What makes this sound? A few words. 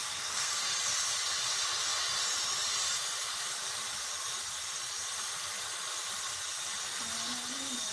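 torch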